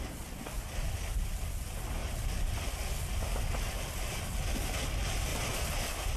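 Ground firework fountain spraying sparks with a steady hiss and a few faint crackles over a low rumble, growing louder about a second in.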